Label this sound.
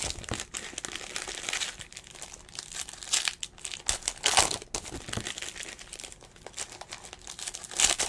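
card pack wrapper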